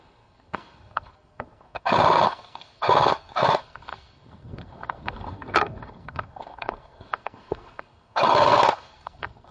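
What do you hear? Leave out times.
Airsoft gun firing short full-auto bursts.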